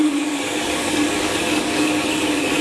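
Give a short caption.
Sieg C3 7x14 mini lathe running with a steady motor whine while a tangential high-speed-steel tool takes a facing cut on a spinning steel workpiece.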